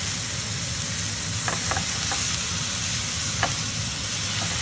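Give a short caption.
Rib-eye steak sizzling steadily in foaming butter with garlic in a frying pan, while a spoon bastes it and clicks lightly against the pan a few times.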